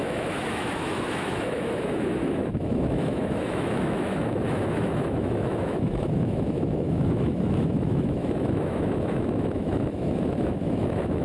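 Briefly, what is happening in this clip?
Loud, steady rush of airflow over the microphone of a camera carried on a wingsuit pilot in fast flight, a deep wind roar that swells and eases slightly.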